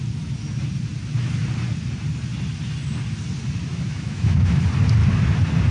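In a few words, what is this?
congregation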